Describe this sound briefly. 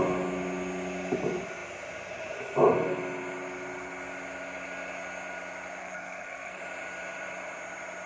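Craft heat tool blowing steadily over wet watercolour on a card, drying the paint.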